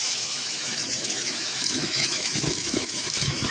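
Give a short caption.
Shark vacuum cleaner running with a steady rush of air while its nozzle sucks up fluff, popcorn kernels and small craft bits from carpet.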